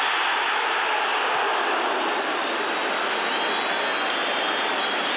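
Football stadium crowd, a loud steady wash of massed voices with no single voice standing out; thin high whistle tones come in near the end.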